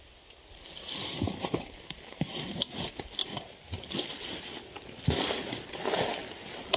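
Close rustling and scuffing of clothing and gear as a person shifts about beside the microphone, in irregular bursts with several sharp clicks.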